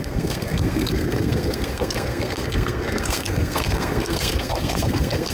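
Wind rumbling on the microphone, with small waves lapping and slapping against a kayak's hull in scattered light ticks.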